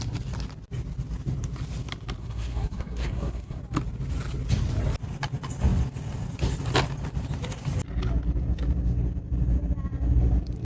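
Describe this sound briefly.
Low steady rumble of store background noise, with scattered clicks and rustles from plastic-packaged items being handled on a shelf close to the phone's microphone.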